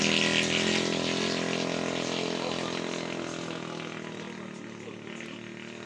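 A motorcycle engine running at a steady pitch, slowly fading away.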